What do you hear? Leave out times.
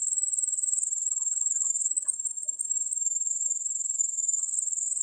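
A steady, high-pitched chorus of insects shrilling without a break.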